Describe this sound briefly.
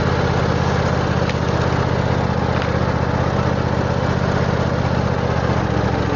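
Old Cub Cadet riding lawn tractor's engine running steadily as the tractor drives along.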